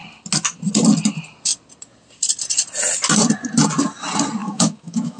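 Mini chrome wire shopping cart being handled and assembled: the wire frame clinks and rattles, with several sharp clicks as the red plastic handle is worked into place.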